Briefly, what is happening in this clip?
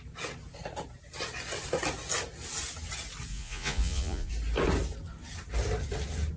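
Toiletry bottles and boxes being handled and set onto closet shelves: scattered knocks and rustling.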